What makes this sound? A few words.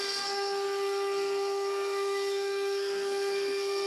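CNC router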